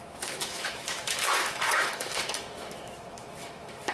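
Foil trading-card pack wrapper being torn open and crinkled by hand, a run of crackly rustles that is loudest about one and a half seconds in and dies away by about two and a half seconds in.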